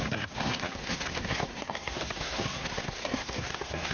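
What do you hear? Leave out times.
Plastic shopping bag rustling and crinkling continuously as packs of baby wipes are dug out of it.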